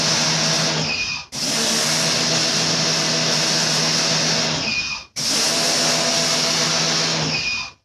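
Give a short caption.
Pressure washer running, its motor humming under the hiss of the water spray as it washes the unexposed photo emulsion out of a screen-printing screen.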